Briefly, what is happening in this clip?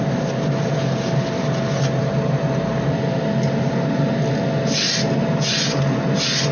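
Spray booth extraction fan running with a steady hum.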